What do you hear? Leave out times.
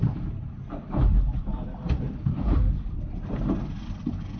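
Low rumble of a boat at sea, with wind and water noise and irregular knocks on the aluminium boat.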